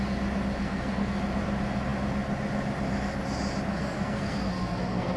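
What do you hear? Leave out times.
A vehicle on the move, heard from inside the cabin: a steady engine drone over road noise.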